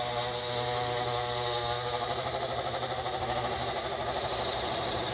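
Parrot Bebop 2 quadcopter's motors and propellers whining as it hovers, a stack of steady tones that starts to waver in pitch about two seconds in. The drone is turning by itself, and the pilot absolutely doesn't like how it sounds.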